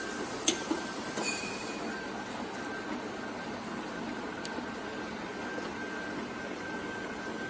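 Continuous band sealer running steadily as bags are fed through: a constant mechanical rumble from its motor, sealing bands and conveyor, with a thin steady whine. A couple of sharp clicks about a second in.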